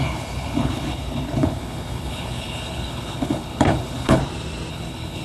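Tools and parts handled on a workbench: a few light knocks, then two sharp clicks about half a second apart a little under four seconds in, over a steady low hum.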